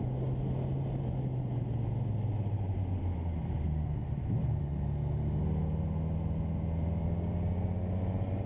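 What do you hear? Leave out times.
Motorcycle engine running at road speed.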